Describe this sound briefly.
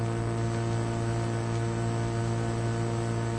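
Steady electrical hum with a row of evenly spaced overtones, unchanging throughout.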